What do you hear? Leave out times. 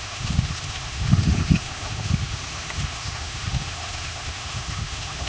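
Shallow river flowing over rocks, a steady low rush.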